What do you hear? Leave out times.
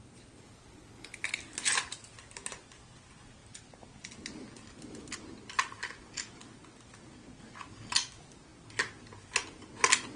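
Irregular light clicks and short rustles of small plastic parts and packaging being handled, a few sharper clicks standing out among quieter ones.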